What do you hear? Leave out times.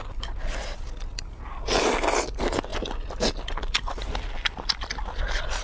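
A person eating close to the microphone: repeated loud slurps of thick noodles from a spicy red broth, with chewing and small clicks of chopsticks between them.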